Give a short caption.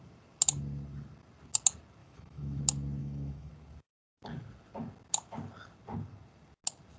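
Computer mouse buttons clicking: a handful of sharp clicks at uneven intervals, two of them in quick pairs, as a connector line is grabbed and dragged in a diagram editor.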